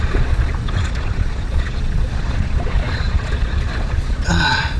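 Steady wind and sea noise on a small boat on open water, a low rumble with small knocks. A short voice comes about four and a half seconds in.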